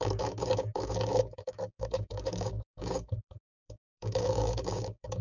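Computer keyboard typing in irregular bursts with short gaps between them.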